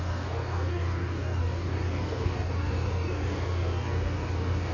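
Car engine idling steadily, heard up close over the open engine bay, with a steady low hum.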